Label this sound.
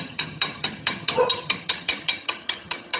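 tapping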